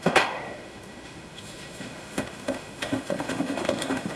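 Wire whisk beating a thin cornmeal and milk batter in a glass bowl, its tines clicking and scraping quickly against the glass. The clicking starts about one and a half seconds in and grows louder, after a single knock near the start.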